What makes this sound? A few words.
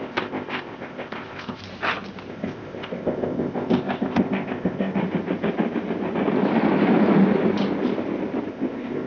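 telephone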